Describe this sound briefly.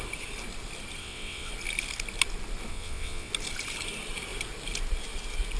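Choppy water sloshing and splashing around a speargun-mounted camera at the surface.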